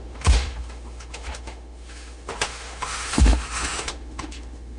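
Handling noise from a Kodak Carousel 5600 slide projector's plastic body as it is picked up and turned by hand: a thump about half a second in, scattered clicks and rattles, then a rough scrape with a sharp knock in the middle.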